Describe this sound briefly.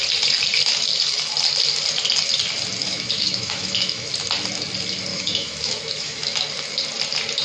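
Cumin seeds and chopped green chillies sizzling in hot oil in a kadai: a steady hiss with scattered crackles and pops, slowly dying down.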